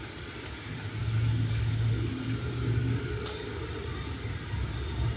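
Low engine and road rumble heard inside the cab of a 2020 Chevrolet Silverado with the 5.3 L V8, growing louder about a second in as the truck picks up speed. The scan tool's misfire counters read zero, so the engine is running without detected misfires.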